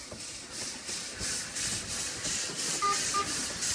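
Puffing Billy's NA-class narrow-gauge steam locomotive 6A working under load, its exhaust chuffing in a steady beat of about three a second and growing louder as it draws near.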